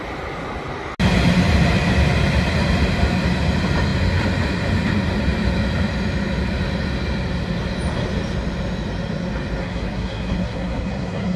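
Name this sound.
freight train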